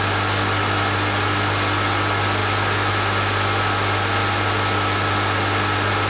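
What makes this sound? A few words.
lathe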